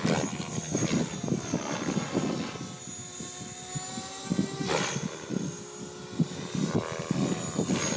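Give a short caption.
Align T-Rex 550 electric radio-controlled helicopter flying 3D aerobatics, its rotor whine and blade chop rising and falling as the blades load and unload through the manoeuvres.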